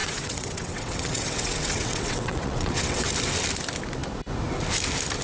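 Aggregate scraped up with a hand scoop and poured into a plastic bucket, a continuous gritty rattle of stones, louder around three seconds in and again about five seconds in.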